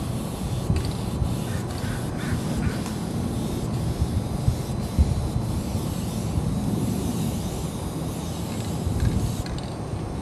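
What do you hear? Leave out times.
Aerosol spray-paint can hissing in many short bursts against a steady background hiss.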